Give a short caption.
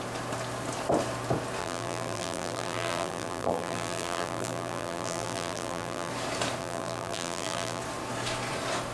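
Wooden spoon stirring cake batter by hand in a stainless steel mixing bowl: soft wet squishing.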